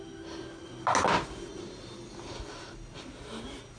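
Hand tools being handled: a brief clatter of a few quick knocks about a second in, against a quiet small room.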